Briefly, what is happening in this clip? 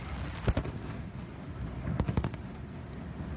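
Aerial fireworks bursting.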